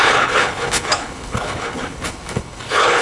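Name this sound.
height gauge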